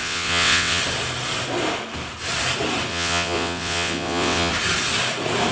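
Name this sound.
rake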